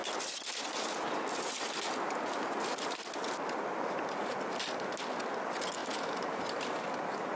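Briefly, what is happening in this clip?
Split bamboo strips crackling and scraping against each other as a basket is woven by hand.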